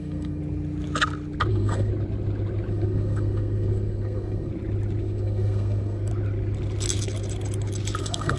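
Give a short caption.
Electric trolling motor humming steadily.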